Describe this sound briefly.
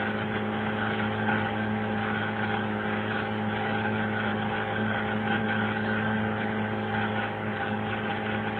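Boat engine running at a steady speed, an even low drone.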